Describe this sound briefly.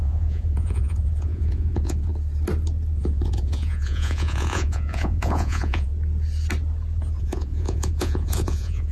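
Pages of a hardcover picture book being handled and turned: paper rustling and sliding, with scattered light taps and clicks.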